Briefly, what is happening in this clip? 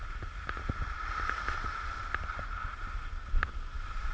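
Wind noise rushing over the camera microphone, with skis sliding and scraping on packed snow, and a few clicks.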